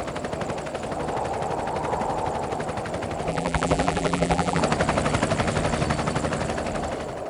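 A motor running with a fast, even pulsing that grows louder towards the middle and fades near the end.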